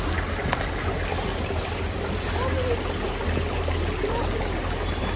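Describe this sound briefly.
Small rocky stream trickling steadily, with a few brief ticks and knocks from the rope being handled.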